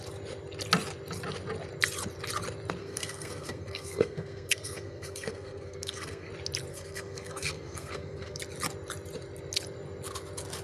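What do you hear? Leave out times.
Soft freezer frost crunching in irregular crisp bursts, with a steady low hum underneath.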